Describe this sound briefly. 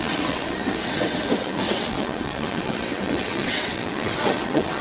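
Tank cars of a long freight train rolling past at close range: a steady rumble with wheels clacking over rail joints, the clacks coming irregularly throughout.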